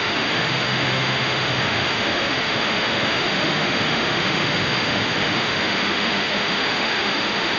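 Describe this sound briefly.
Rapids of a rocky stream: white water rushing steadily over and around boulders.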